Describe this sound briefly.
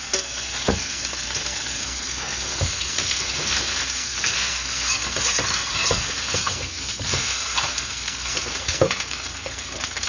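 Flour pancake frying in oil in a stainless steel pan: a steady sizzle with scattered clinks and knocks of utensils and the pan lid.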